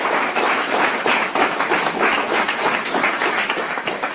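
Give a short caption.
A small audience applauding, many hands clapping together.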